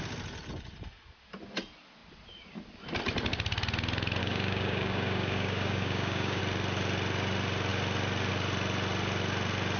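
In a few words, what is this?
lawn mower engine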